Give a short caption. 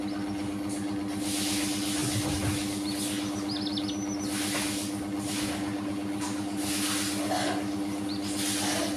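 A steady machine hum runs throughout.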